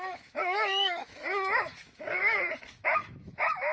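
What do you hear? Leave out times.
Several dogs barking hard and fast over one another, with a few high rising yelps among the barks, as they hold an animal treed above them.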